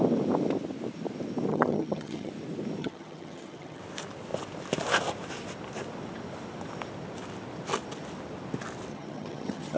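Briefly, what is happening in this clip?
Footsteps walking through dry fallen leaves and grass, heard as scattered, uneven steps.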